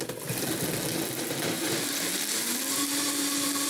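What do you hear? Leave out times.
Vitamix blender blending a smoothie of frozen blueberries, banana and hemp milk.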